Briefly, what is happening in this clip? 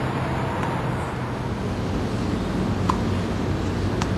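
Tennis balls struck by rackets during play.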